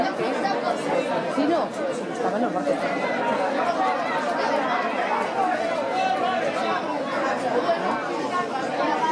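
Chatter of several people talking over one another, with no single voice clear.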